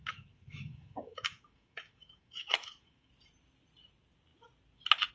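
Small metal clutch parts being worked in gloved hands: scattered light metallic clicks and scrapes, then a quick run of louder clinks and clatter about five seconds in.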